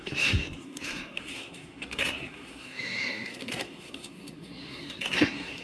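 Scissors snipping a short starter cut into Iwan Simonis pool table cloth at the 6-inch mark, before the rail strip is ripped by hand: a few faint separate snips, the sharpest about five seconds in.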